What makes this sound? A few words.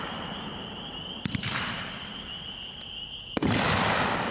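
firework cake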